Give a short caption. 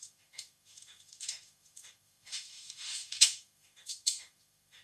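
Tissot pocket watch ticking in a rapid, even beat.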